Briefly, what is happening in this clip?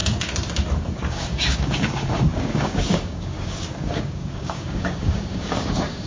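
Small dog moving about on a blanket-covered armchair.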